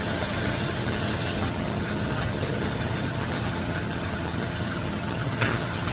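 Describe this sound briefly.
Nuova Simonelli Appia espresso machine's pump humming steadily while an espresso shot extracts, with a couple of light clicks.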